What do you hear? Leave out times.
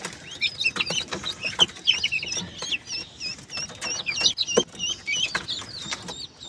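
Chicks and ducklings peeping constantly in short, high, rapid calls. A few sharp knocks come from the wire-mesh cage as they are handled.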